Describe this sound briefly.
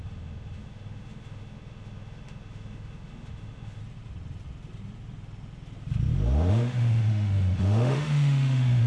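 Nissan NV350 Caravan's 2.0-litre QR20DE four-cylinder petrol engine, breathing through a Fujitsubo Authorize R aftermarket muffler and a GruppeM Power Cleaner open intake filter, idling with a steady low hum.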